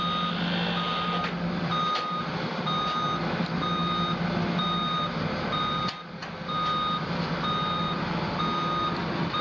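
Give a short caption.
Backup alarm of a Freightliner FL70 refuse truck beeping in an even, steady rhythm: the truck is in reverse. Its Cummins ISC 8.3-litre inline-six diesel engine runs steadily underneath.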